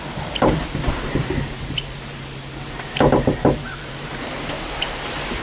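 A few faint, sharp clicks and knocks: one about half a second in, then a quick cluster of three or four around two and a half seconds in.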